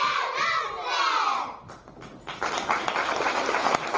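A group of children shouting together on stage, then audience applause starting about two and a half seconds in.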